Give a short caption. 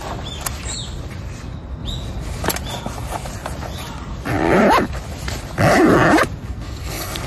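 Small gear being handled and packed into a zippered fabric organiser case: scattered light clicks and knocks of items against one another.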